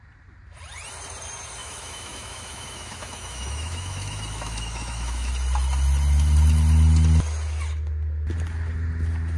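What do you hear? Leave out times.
Cordless drill driving a Power Planter auger into watered soil to bore planting holes, running with a high motor whine.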